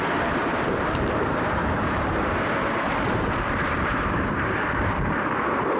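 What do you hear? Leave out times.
Jet airliner engines running, with faint whining tones that glide slowly downward, mixed with heavy gusting wind buffeting the microphone.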